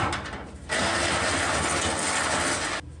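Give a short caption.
Sheet-metal handling on a truck's radiator support: a sharp knock.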